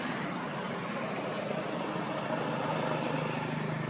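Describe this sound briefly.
Road traffic.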